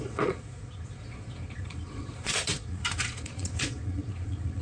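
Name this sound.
hand tools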